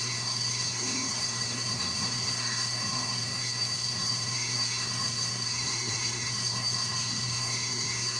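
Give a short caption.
Steady electrical hum with a few faint high whining tones above it, unchanging.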